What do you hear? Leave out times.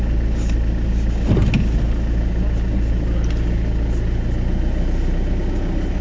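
Volvo XC60 D4's 2.0-litre four-cylinder diesel idling steadily, heard from inside the cabin.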